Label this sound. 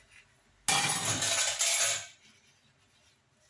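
dishes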